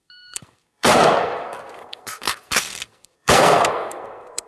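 Two AR-15-type rifle shots about two and a half seconds apart, each trailing off in a long echo. Between them come sharp metallic clicks of a speed reload: the first shot fires the magazine's last round and locks the bolt open, and a fresh magazine is inserted and the bolt released before the second shot.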